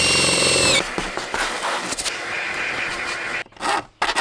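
Cordless drill running on the van's sheet-metal roof, its whine dropping in pitch as it winds down about a second in. Scraping and rubbing on the metal follow, with a few rough strokes near the end.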